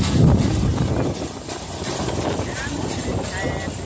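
A Massey Ferguson 20 small square baler at work behind a New Holland T55 tractor: the tractor engine and the baler's mechanism running steadily, a little louder in the first second.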